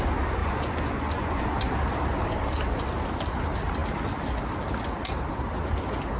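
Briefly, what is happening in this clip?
Garden-railway model train rolling slowly past, its wheels giving faint, irregular clicks and ticks on the track over a low steady rumble.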